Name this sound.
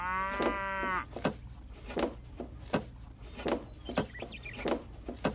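cow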